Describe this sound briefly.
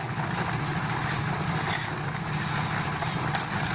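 Portable concrete mixer running steadily: its small engine drives the turning drum as gravel and sand tumble inside.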